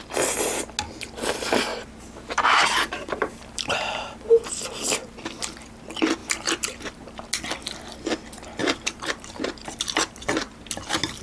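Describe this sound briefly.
Close-miked eating sounds: noodles slurped from a bowl of spicy beef soup (yukgaejang), and wet chewing with many small crisp crunches and smacks.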